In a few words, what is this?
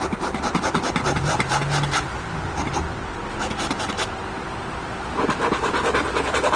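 palette knife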